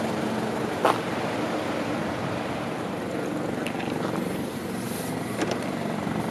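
Steady low vehicle engine rumble, with one sharp click about half a second in and a few fainter ticks later.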